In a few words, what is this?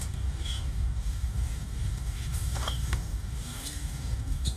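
cooking pot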